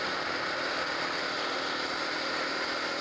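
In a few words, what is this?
quad bike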